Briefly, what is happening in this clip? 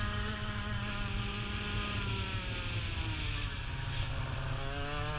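Racing kart's engine at full throttle on track.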